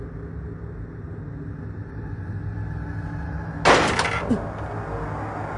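Low, steady drone from an anime scene's soundtrack, slowly growing louder. About three and a half seconds in comes a sudden sharp sound whose pitch falls quickly, with a smaller one right after.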